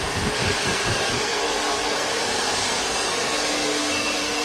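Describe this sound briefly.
Hand-held hair dryer blowing steadily at a constant level.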